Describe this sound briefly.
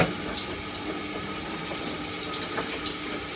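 Water running from a kitchen tap into the sink as something is washed under it, with a few light knocks.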